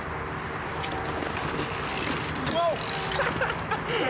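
A dirt-jump bike and its rider crashing onto the dirt, with several short knocks and clatters. In the second half a person cries out in short yells that slide up and down in pitch, the loudest about three seconds in.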